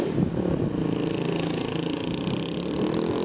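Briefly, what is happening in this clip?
Several motorcycles ridden at low speed through tight cone turns, their engines repeatedly revving up and dropping back, with the rising and falling pitches of different bikes overlapping.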